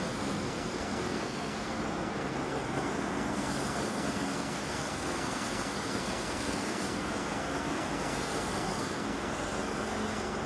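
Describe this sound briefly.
Pneumatic jackhammer breaking concrete on a building construction site, a loud, continuous rapid hammering.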